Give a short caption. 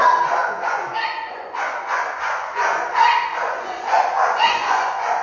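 Many shelter dogs barking at once, a loud, continuous chorus of overlapping barks and yips with no pause.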